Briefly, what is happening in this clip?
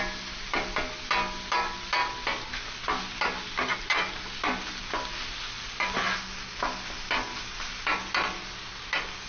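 Ground beef and onions frying on a hot Blackstone flat-top griddle while a spatula chops and scrapes through the meat against the steel top, giving irregular sharp clacks and scrapes over a steady sizzle.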